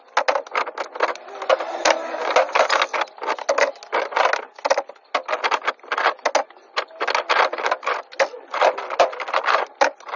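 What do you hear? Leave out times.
Irregular clinks, clatters and knocks of heavy aluminium-armoured cable and loose metal being handled and moved about, some knocks sharp and loud, with no machine running.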